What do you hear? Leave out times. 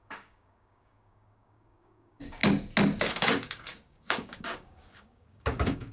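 Interior wall paneling of a truck camper being pulled and pried off the wall.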